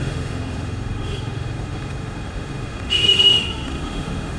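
Steady street traffic, with a short vehicle horn toot about three seconds in, the loudest sound.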